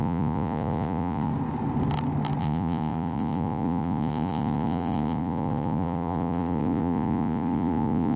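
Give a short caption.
Volkswagen Lupo GTI's 1.6-litre four-cylinder engine and tyre noise heard from inside the cabin, driving at a steady pace.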